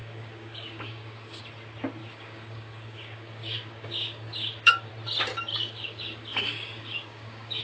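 Small birds chirping in quick repeated short calls over a steady low hum, with a sharp click about five seconds in.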